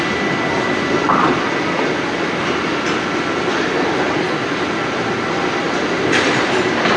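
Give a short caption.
Steady rolling rumble of a duckpin bowling alley, with balls on the lanes and pinsetter machinery running, broken by a few faint knocks of balls and pins.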